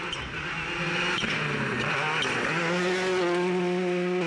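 Rally car at full throttle on a gravel stage, its engine revs climbing steadily in the second half, over the hiss of tyres spraying gravel. The sound breaks off abruptly just before the end.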